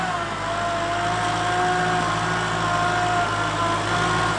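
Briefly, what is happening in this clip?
Kubota M6040 tractor's four-cylinder diesel engine running steadily under load as it pushes dirt with a front blade, with a whine above the engine note.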